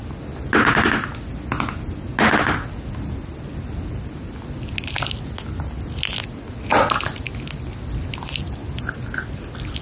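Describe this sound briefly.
Butter slime squeezed and kneaded by hand, with frequent short, sticky crackles and pops.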